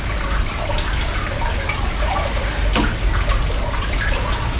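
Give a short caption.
Steady trickling and dripping water under a low hum.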